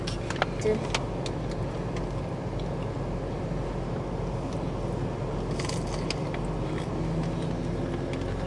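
Steady low hum of a car's idling engine heard inside the cabin, with scattered small clicks and taps from food being handled.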